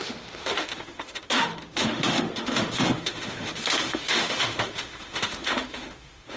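Irregular knocks, clicks and scrapes from metal parts being handled while a lightweight wood stove's chimney pipe is fitted together.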